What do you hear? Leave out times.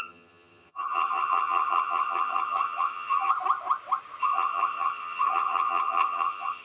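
Plains zebras calling: a few short yelps.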